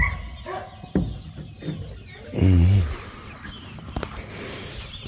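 A dog gives one deep woof about two and a half seconds in, after a second of loud knocking and rustling close to the microphone.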